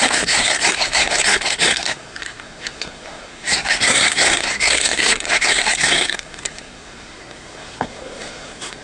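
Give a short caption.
Dry wood being scraped and shaved by hand into tinder, in fast, uneven strokes with sharp clicks.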